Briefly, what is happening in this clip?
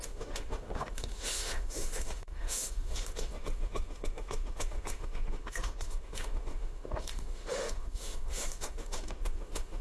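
A person biting and chewing crunchy spicy skewered food, starting with a grilled green chili pepper, close to the microphone: a dense, irregular run of crunching clicks. A low steady hum runs underneath.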